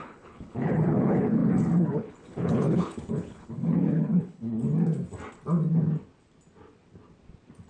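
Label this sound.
dog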